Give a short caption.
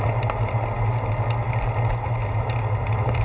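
Steady low rumble of a bicycle ride over a boardwalk, picked up by a handlebar-mounted GoPro: tyre and frame vibration and wind on the microphone, with scattered light clicks and knocks.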